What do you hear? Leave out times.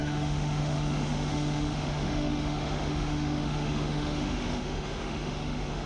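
Steady low diesel engine hum from a standing LHB express train idling at the platform.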